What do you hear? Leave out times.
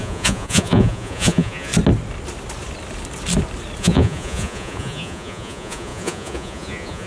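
Cleaver chopping spring onions on a wooden chopping board.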